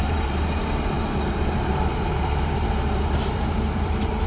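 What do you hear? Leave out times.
Hyundai 210 crawler excavator at work, its diesel engine running steadily.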